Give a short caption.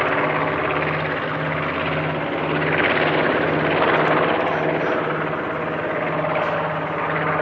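Piston-engined propeller aircraft droning with a slow, regular throb.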